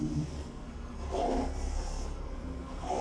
Sound when combing hair